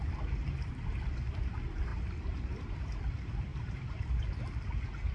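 Shallow river water flowing over stones: a steady rush with a low rumble and small trickling splashes.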